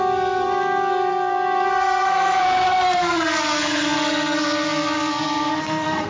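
Racing longtail boat engines at full throttle as the boats speed past, a loud, high-pitched whine. About three seconds in, the pitch drops steadily to a lower note as they go by.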